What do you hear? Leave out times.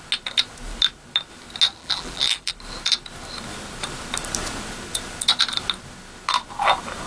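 Two glass jar candles rubbed and twisted against each other, making a dense, continuous scraping of glass on glass.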